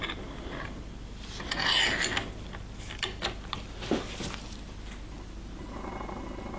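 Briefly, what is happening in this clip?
A screwdriver straining at a seized steel slotted screw in a diesel injection pump's aluminium cover.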